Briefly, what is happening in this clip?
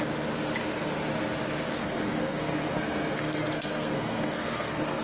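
Steady low room hum with a few small clicks and taps from handling and the dog's play.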